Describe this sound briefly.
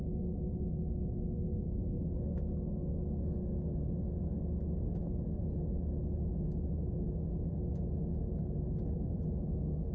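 Steady low rumble and hum of an Airbus A321's engines at low ground power, heard inside the cabin from a seat behind the wing, with a few faint steady tones running through it.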